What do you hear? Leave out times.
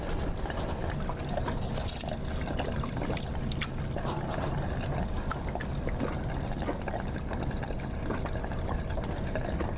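Diesel fuel pouring steadily from a plastic jerry can into a fabric filter sock in a funnel, a continuous splashing pour as the fuel is pre-filtered before it goes into the boat's tank.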